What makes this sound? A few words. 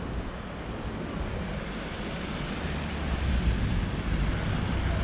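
wind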